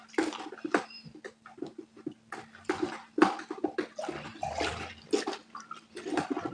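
Dishwashing-liquid concentrate and water being stirred by hand in a large container: faint, irregular sloshing and splashing as the stick moves through the thick, soapy mix that is slow to dissolve.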